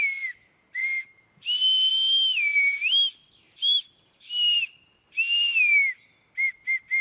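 Maienpfeife, a spring whistle made from tree bark, blown in a run of notes that slide up and down in pitch with short pauses between them. It ends with four quick short toots.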